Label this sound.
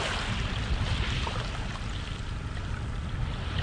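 ocean waves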